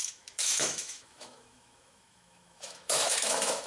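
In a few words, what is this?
plastic toy impact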